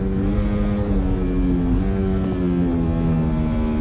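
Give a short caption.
Ducati Panigale V4 R's 998 cc V4 engine heard onboard at speed.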